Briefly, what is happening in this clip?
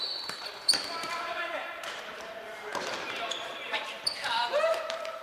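Futsal being played on a wooden sports-hall floor.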